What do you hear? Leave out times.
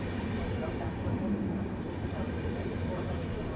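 A train running through the station.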